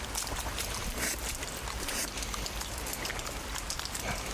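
Steady rain, with many sharp ticks of drops striking close to a helmet-mounted camera.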